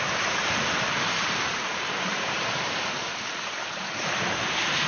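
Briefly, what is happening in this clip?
Small Lake Superior waves breaking on a sandy beach and washing back.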